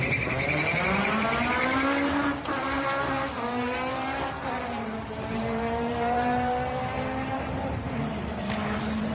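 Drag cars launching off the start line at full throttle, engines revving steeply upward with a brief tyre squeal at the launch. Their pitch dips and climbs again at gear changes about two and a half, five and eight seconds in as they accelerate away down the strip.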